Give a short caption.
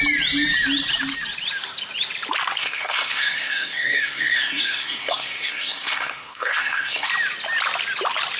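Tropical riverside birds calling: many quick, repeated arched whistled notes go on throughout. A low call of four or five quick hoots recurs several times, and a few light knocks come now and then.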